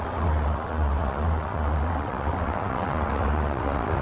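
The air-cooled flat-six of a Porsche 911 Carrera 2 (964) idling steadily, a constant low rumble.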